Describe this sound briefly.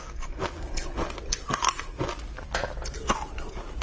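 Shaved ice being crunched and chewed in the mouth: a dense, irregular run of crisp crunches with no break.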